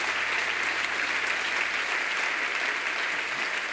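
Large congregation applauding, a steady dense clapping that eases slightly near the end.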